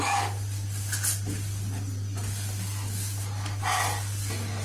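A person breathing out sharply twice, a few seconds apart, over a steady low hum, his mouth burning from a spoonful of dry ground cinnamon.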